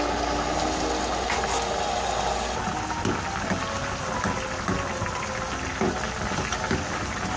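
Soy-sauce braising liquid bubbling and sizzling around potato chunks in a pan as it reduces. From about two and a half seconds in, a wooden spoon stirs the potatoes, knocking against the pan several times at irregular intervals.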